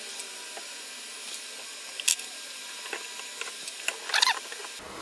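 A few sharp clicks and a brief rattling clatter of hard metal and plastic parts as the Onefinity CNC's Z-slider assembly is worked loose and lifted off the gantry, over a faint steady hiss.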